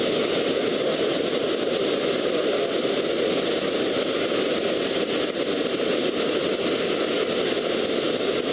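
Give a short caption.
Steady hissing roar of a portable CNC plasma cutting machine's torch, cutting steel plate.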